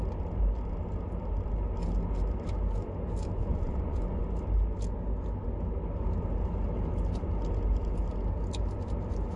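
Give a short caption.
Car cabin noise while driving: a steady low rumble of engine and road, heard from inside the car.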